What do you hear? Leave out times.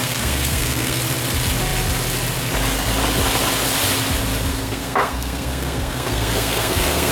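Grouper searing in oil in a hot frying pan with onion and garlic: a steady sizzle.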